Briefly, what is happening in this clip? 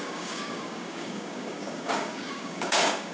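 Objects handled on a kitchen counter.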